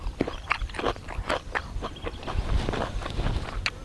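Close-up chewing of crisp raw vegetables: a string of irregular crunches.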